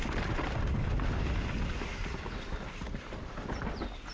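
Enduro mountain bike racing down a rooty dirt trail, heard from a camera on the rider: wind rushing over the microphone, tyres rumbling on the dirt and the bike rattling and knocking over roots.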